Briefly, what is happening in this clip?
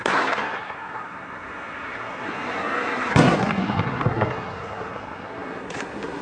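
Firecrackers going off.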